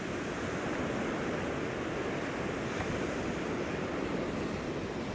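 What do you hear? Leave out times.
Ocean surf breaking and washing up a sandy beach, a steady rushing, with some wind on the microphone.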